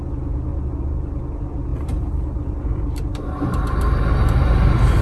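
Car engine idling, heard inside the cabin as a steady low hum, with a few faint clicks. About three seconds in, the background grows louder and brighter.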